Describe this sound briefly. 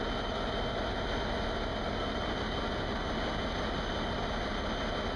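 Barge's large diesel engine running steadily in its engine room: a loud, constant din, measured at about 99 dB.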